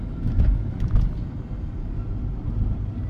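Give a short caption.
Road and tyre noise inside a moving car's cabin, a steady low rumble.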